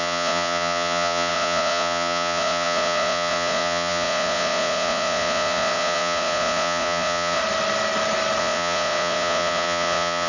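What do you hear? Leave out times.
FPV quadcopter's electric motors and propellers whining steadily over a hiss of rushing air, heard from a camera mounted on the drone itself.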